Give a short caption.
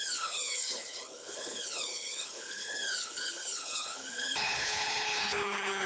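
Trim router cutting into a wooden door frame: its high whine wavers, dipping and recovering in pitch over and over as the bit bites into the wood.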